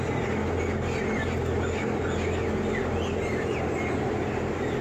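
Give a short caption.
Many chickens peeping and chirping, over the steady low hum of the barn's running blower fans and electrical panel.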